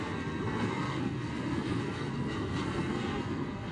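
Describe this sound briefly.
Boeing 737-700 jet engines (CFM56-7B turbofans) at takeoff: a high engine whine rising slightly over a low rumble.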